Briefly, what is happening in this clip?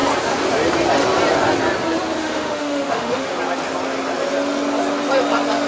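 Vaporetto water bus under way.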